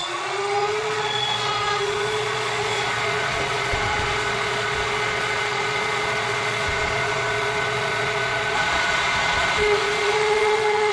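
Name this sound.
router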